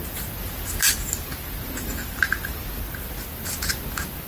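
Small precision screwdriver clicking against the plastic body of a spinning reel while working a stiff screw at the bail-arm pivot: one sharp click about a second in, then a few fainter clicks.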